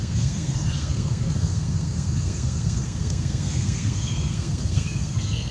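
Outdoor ambience: a steady low rumble, with faint short high chirps now and then that slide down in pitch.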